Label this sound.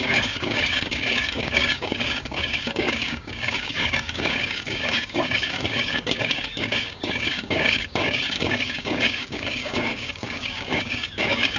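spoon scraping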